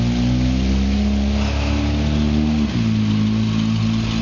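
Engine of a delivery step van running as it drives slowly past, its note shifting abruptly about three seconds in, over a steady hiss.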